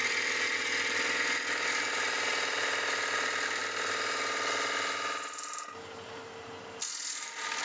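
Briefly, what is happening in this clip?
A bowl gouge cutting the outside of a wooden bowl spinning on a lathe, with a continuous hissing rush of shavings over the hum of the lathe.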